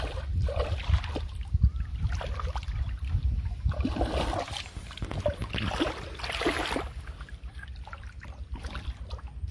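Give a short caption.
Shallow muddy water splashing and trickling in irregular surges, as hands work through it, over a steady low rumble.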